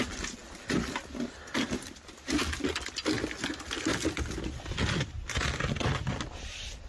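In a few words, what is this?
footsteps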